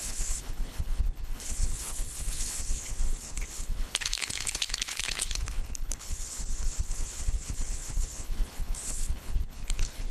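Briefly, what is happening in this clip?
Aerosol spray can hissing in several sprays.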